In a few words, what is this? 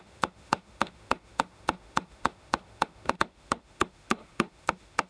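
cleaver chopping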